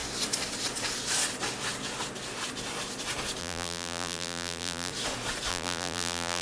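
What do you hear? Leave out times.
Paintbrush scrubbed in quick, repeated strokes over a primed canvas, rubbing linseed oil into the surface, a dry scratchy rubbing.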